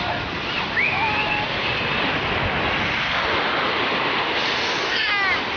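Small sea waves washing up over a sandy shore, a steady hiss of surf and foam. Brief high-pitched calls sound over it about half a second in and again near the end.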